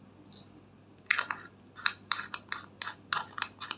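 Small plastic cosmetic glitter jar being handled, its lid twisted: a quick run of about a dozen sharp plastic clicks and taps over two and a half seconds.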